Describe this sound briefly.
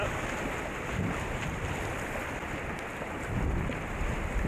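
Rushing whitewater of river rapids around a racing canoe, a steady hiss and churn of water. Wind buffets the microphone, with irregular low thumps throughout.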